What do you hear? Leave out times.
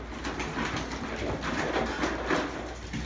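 Terrier puppies playing: irregular scuffling and scraping with scattered clicks and knocks.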